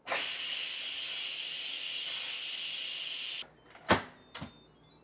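Instant Pot pressure cooker venting steam through its release valve in a steady, loud hiss for about three seconds, which cuts off abruptly; two sharp clunks follow as the lid is handled.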